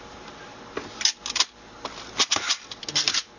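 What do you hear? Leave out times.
Antique candy chopper cutting a rope of hard candy into small pieces.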